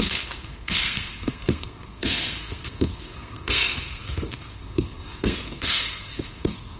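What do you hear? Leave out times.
A blade chopping wood.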